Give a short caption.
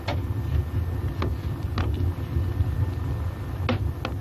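Wood fire burning in a wood-burning stove with its firebox door open: irregular sharp crackles over a steady low rumble.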